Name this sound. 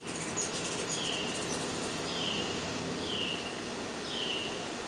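bird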